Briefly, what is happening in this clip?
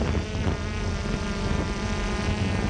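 DJI Phantom 2 quadcopter's electric motors and propellers, a steady buzzing hum from close by, with the pitch wavering up and down as the motor speed changes while it climbs and manoeuvres. Wind rushes over the microphone throughout.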